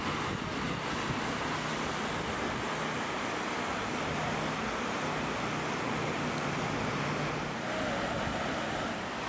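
Lake floodwater streaming across a paved street, a steady rushing noise.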